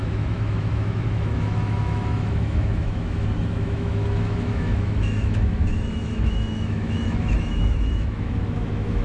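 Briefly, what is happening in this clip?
Feller buncher's diesel engine and hydraulics running steadily, heard inside the operator's cab.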